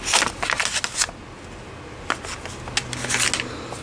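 Plastic cosmetic packaging being handled: a face-mask sachet and a clear plastic blister tray crinkling and clicking in two short clusters, about half a second in and again about three seconds in.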